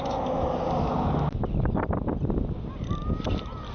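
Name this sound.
wind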